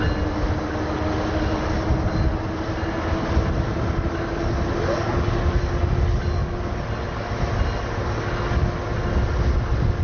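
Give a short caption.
BNSF double-stack container freight train rolling by with a steady low rumble.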